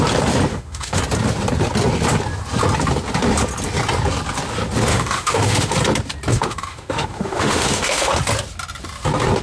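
Rubbish in a dumpster being rummaged with a hand-held grabber tool: plastic bags and packaging rustling and crinkling irregularly, with scattered knocks.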